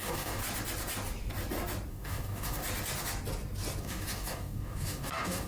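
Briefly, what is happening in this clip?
Paintbrush working fairly dry oil paint onto canvas: many short brush strokes in an uneven rhythm.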